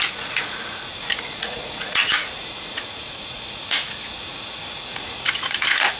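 Sharp clicks from a Glock pistol being handled and worked in the hands: a few scattered clicks, a quick double click about two seconds in, a single one past the middle, and a cluster of clicks near the end.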